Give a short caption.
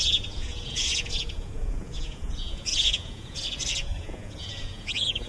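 House sparrows chirping.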